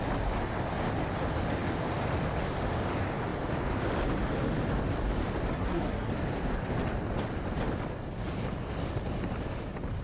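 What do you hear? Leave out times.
Loud, steady wind buffeting on the microphone of a camera riding on a Zero 10X electric scooter at speed, with low road rumble underneath.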